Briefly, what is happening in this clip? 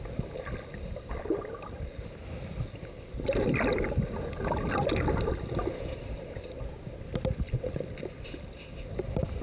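Muffled underwater water noise heard through a submerged camera.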